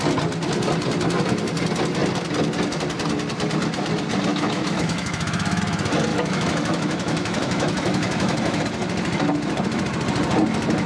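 Engine of a small wheeled mini loader running steadily with a rapid, even beat as the machine drives forward over gravel with its bucket lowered.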